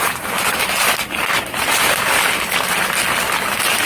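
Stiff gold gele headtie fabric crinkling and rustling as it is wrapped and shaped around a head by hand, with a louder crackle about one and a half seconds in.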